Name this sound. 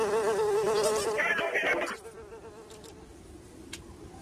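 buzzing insect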